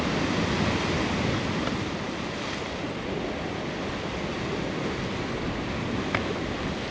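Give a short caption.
Sea surf breaking and washing over a rocky shore, a steady rushing sound, with a faint click late on.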